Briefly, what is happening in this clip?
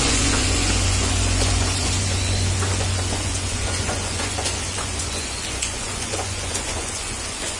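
Steady rain falling, with scattered drips and taps.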